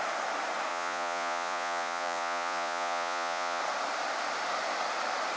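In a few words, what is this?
river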